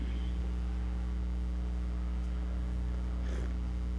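Steady electrical mains hum on the microphone audio, with a faint short sip from a steel mug near the end.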